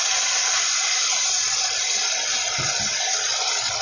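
Watery spice masala sizzling and bubbling in a pot on the stove: a steady hiss that eases slightly. A spatula stirs it at first.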